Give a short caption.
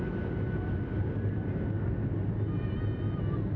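Jet engine noise inside the cabin of a Boeing 737-800 taxiing, heard at a window seat over the wing: a steady whine made of several held tones.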